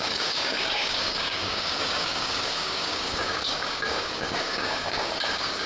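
Freshly added chopped onions sizzling steadily in hot oil in a kadai, with a few sharp clicks.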